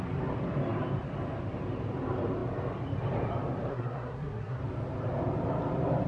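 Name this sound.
traffic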